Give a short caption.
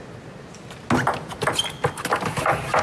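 Table tennis rally.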